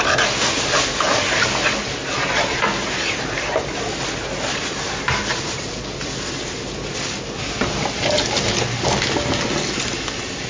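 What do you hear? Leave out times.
Cooking sounds at a nonstick frying pan: a spoon stirring tteokbokki sauce and clinking against the pan.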